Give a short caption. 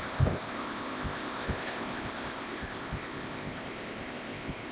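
Small lake waves breaking and washing up onto a sandy beach, a steady surf wash.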